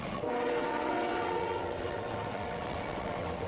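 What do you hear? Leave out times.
Horn of a CSX GE ES44AH freight locomotive.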